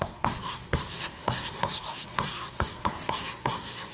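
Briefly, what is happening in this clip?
Chalk writing on a blackboard.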